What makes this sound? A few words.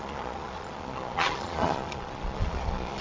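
spray can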